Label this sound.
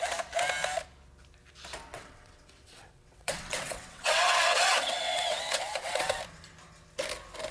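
rebar tying tool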